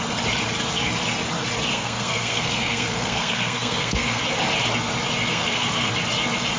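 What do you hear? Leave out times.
Tap water running steadily into a sink as a dried clay face mask is rinsed off, with a few small splashes.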